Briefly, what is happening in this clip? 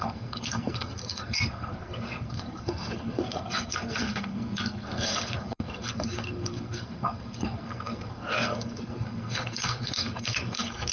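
Eating with the hands from steel dishes: scattered clinks and taps of the steel bowl and spoon against the steel plate, with soft squishing and chewing of idli dipped in sambar and coconut chutney.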